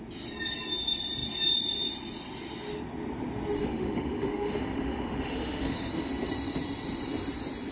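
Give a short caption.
Passenger train running over a level crossing.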